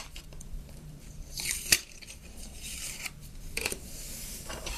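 Clear adhesive tape being peeled off paper as a taped-down plastic card is lifted away: several short rasping tears, the sharpest at the very start and another about two seconds in that ends in a click.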